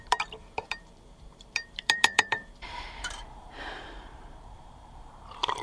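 Glass or ceramic dishware clinking several times with a short ringing tone, then liquid pouring for about two and a half seconds, and one more clink near the end.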